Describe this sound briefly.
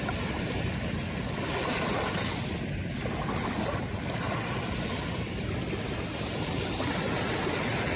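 Small waves washing up on a shore.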